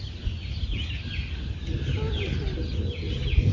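Birds chirping faintly: a steady run of short, falling chirps about twice a second, over a low background rumble.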